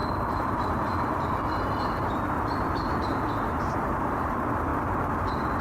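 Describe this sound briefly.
Small songbirds in the trees chirping in quick runs of short, high notes, pausing now and then, over a steady background hiss.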